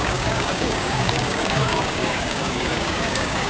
Albert Park Centre
Sounds of a fountain as auckland uni students celebrate their graduation